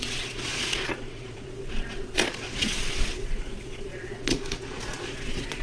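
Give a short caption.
Handling noises from craft work: scattered rustles and a few light clicks as wreath materials are picked up and arranged, over a low steady hum.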